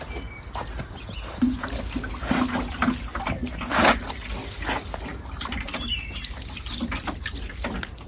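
Water from a watering can pattering onto soil and the leaves of young pea plants, with birds chirping faintly in the background.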